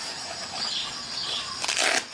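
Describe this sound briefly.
Insects chirping in high, evenly pulsed trills that repeat in runs.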